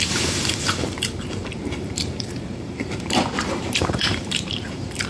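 Someone chewing and biting into crunchy food, with scattered short crunches and clicks; the sharpest come a little over three seconds in and twice around four seconds in.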